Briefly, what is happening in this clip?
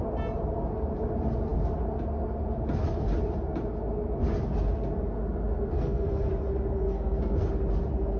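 Scania K280UD double-decker bus heard from inside the lower deck while cruising: a steady drone from its five-cylinder diesel and the road.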